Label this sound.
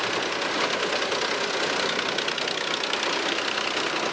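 wood chipper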